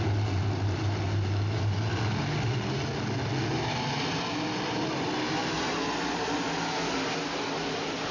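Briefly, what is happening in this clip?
Dirt-track modified race cars' V8 engines running at racing speed, the engine notes rising and falling as cars pass.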